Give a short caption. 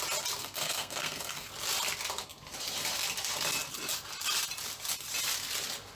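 Scissors snipping and baking paper crinkling as the excess paper around a cast iron pot's lid is trimmed away, a rapid run of small crackles and clicks.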